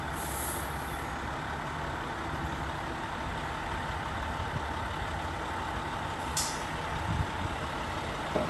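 Spartan fire engine's diesel engine idling with a steady low rumble as it creeps out of the bay, with short hisses of air from its air brakes about half a second in, briefly around the middle, and again near the end.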